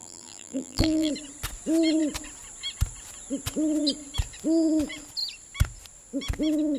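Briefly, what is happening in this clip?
Owl hooting.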